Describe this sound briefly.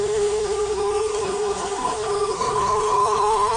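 A 104-inch Aeolian wind harp's strings sounding in the wind.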